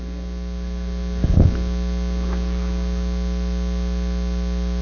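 Steady electrical mains hum, a buzz with many evenly spaced overtones, carried through the church sound system, growing slightly louder over the first second or so. A single thump about one and a half seconds in, with a faint tick a second later.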